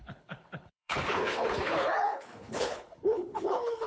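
A few light taps, then after a brief gap a dog's loud, rough vocalising with a wavering pitch for about three seconds.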